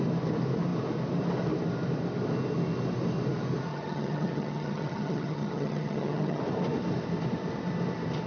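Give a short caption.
Kintetsu 1259 series electric train running between stations: a steady rumble of wheels on rail with faint whining tones from its Hitachi GTO-VVVF drive.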